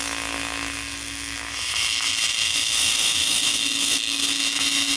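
Electric arc welding on an aluminium carrier: a steady buzzing hum with a hissing crackle of the arc that gets louder about two seconds in.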